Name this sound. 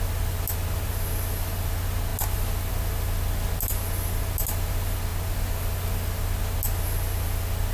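computer mouse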